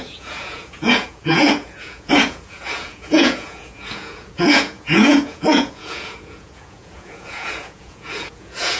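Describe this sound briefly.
A boxer's short, sharp exhalations through the mouth, one with each punch while shadowboxing, coming in quick runs of two or three.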